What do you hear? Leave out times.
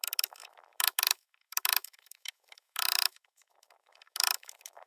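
A hand tool scraping along a debarked log post in repeated strokes.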